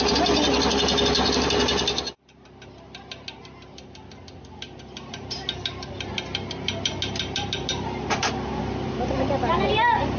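Metal lathe slowly turning a welded truck drive shaft in its four-jaw chuck, with a rapid, regular mechanical ticking of gears. The sound breaks off a couple of seconds in, then returns fainter and builds steadily louder, with a sharp double click near the end.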